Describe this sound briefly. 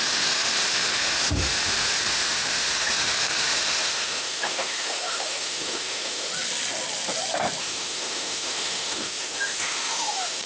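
Seasoned chicken thighs sizzling steadily in olive oil in a cast iron skillet over medium heat. A few sharp clicks and knocks come through.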